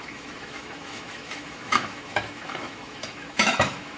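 A knife cutting through a toasted burger bun and its fillings on a plate, giving crisp crackling clicks about two seconds in and a louder cluster near the end, over a steady sizzle of chicken frying in oil.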